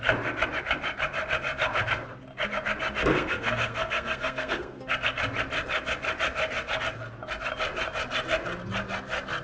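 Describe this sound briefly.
A halved tomato grated on the medium holes of a stainless-steel box grater standing in a glass bowl.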